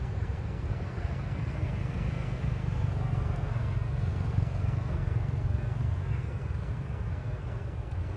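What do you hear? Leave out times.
Steady low rumbling noise with an even level throughout.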